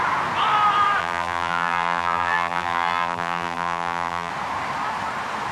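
Distant shouts and calls from players on a football pitch, short high-pitched cries rising above a steady outdoor background.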